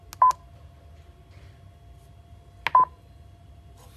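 Mindray BeneHeart D3 defibrillator's keys being pressed to start its routine user test. Each press gives a click and a short beep, twice, about two and a half seconds apart.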